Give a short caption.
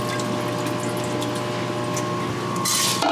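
Steady machine hum with several fixed tones, under the light rustle of dry rice grains being scooped from a plastic bin with a bowl.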